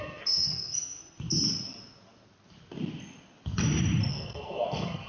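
Futsal ball being kicked and passed on an indoor sports-hall floor, a string of thuds that echo in the hall, the loudest about three and a half seconds in, mixed with short high squeaks of players' shoes.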